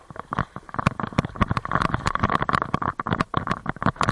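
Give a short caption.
Rubbing and knocking of a camera strapped to a dog as the dog moves about: irregular clicks that grow denser.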